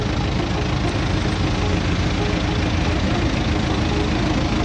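An engine idling steadily, a continuous low rumble.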